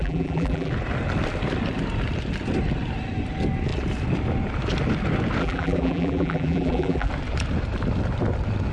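Steady wind noise buffeting the microphone of a camera carried on a bicycle ride, with a few faint clicks.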